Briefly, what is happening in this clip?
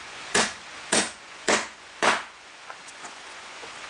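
Hand hammer striking timber.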